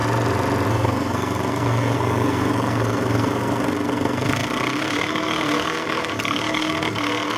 Silverstone Circuit, Towcester, UK - day of champions 2013 ... pit lane walkabout ...
day of champions ... silverstone ... pit lane walkabout ... rode lavaliers clipped to hat to ls 11 ...
England, United Kingdom, 29 August 2013, 14:08